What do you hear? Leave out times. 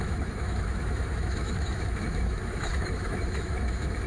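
IMT 539 tractor's three-cylinder diesel engine running steadily under load, pulling a harrow.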